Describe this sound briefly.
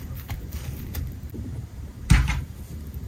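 Fingers rubbing and pressing a paper transfer onto the skin of a forearm.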